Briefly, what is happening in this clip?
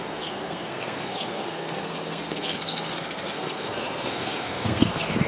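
Birds chirping over a steady outdoor hiss.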